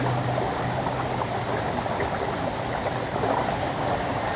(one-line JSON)
{"title": "Sewell Mill Creek, Marietta, GA, USA - Sewell Mill Creek", "date": "2020-09-30 16:16:00", "description": "Right near the water of Sewell Mill Creek. Water flows over a fallen log to the right of the recorder and insects can be heard from each side. If you listen closely, you can hear a faint mechanical sawing sound to the left of the mic throughout parts of the recording. Some people can also be heard off to the left.\nThis recording was made with the unidirectional microphones of the Tascam DR-100mkiii. Some EQ was done in post to reduce rumble.", "latitude": "33.97", "longitude": "-84.46", "altitude": "291", "timezone": "America/New_York"}